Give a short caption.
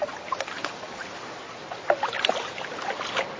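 Birds chirping in short repeated high notes, over a soft background with scattered small clicks.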